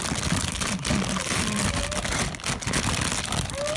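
Clear plastic bag crinkling and crackling as plastic model kit runners are handled inside it, easing off shortly before the end.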